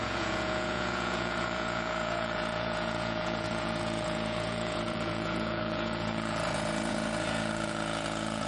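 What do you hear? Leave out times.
Portable fire pump engine running hard while pumping water to the attack hoses.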